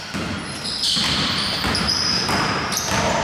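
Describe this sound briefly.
A basketball dribbled on a hardwood gym floor, with several bounces and short high sneaker squeaks as players run the court.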